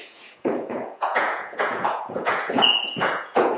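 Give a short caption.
Table tennis rallies: the ball clicking back and forth off the bats and bouncing on the table in quick runs, with short pauses between points.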